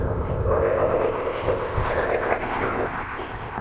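An aircraft flying past in an air-show display: a loud, steady engine roar that swells up about half a second in and eases off near the end.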